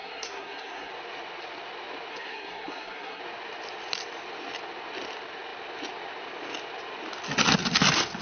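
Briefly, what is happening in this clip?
Close-miked crunching of hard frozen buckwheat chunks being bitten and chewed: scattered small crackles.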